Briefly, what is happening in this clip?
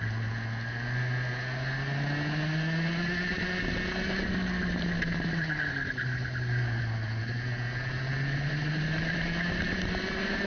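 Single-cylinder two-stroke kart engine running at high revs, near its top speed on the straights.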